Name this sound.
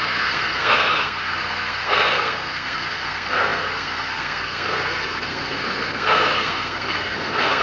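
breathing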